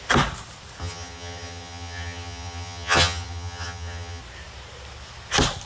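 Axe chopping into a box elder log: three single strikes about two and a half seconds apart, with a faint knock after the first.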